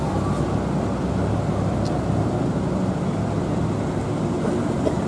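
Street traffic: car engines running in a slow-moving line of cars, a steady low rumble.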